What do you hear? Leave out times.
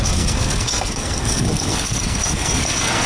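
Bicycle rolling over brick paving: a steady rumble with constant small rattling clicks.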